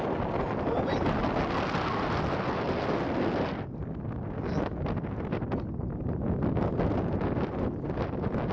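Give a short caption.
Strong, cold wind ahead of an approaching storm buffeting the microphone.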